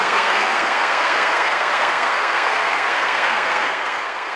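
Audience applauding, a steady clapping that begins to fade near the end.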